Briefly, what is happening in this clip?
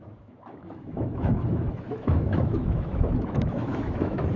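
Wind buffeting the microphone on a small boat in choppy sea, with water splashing and knocking against the hull.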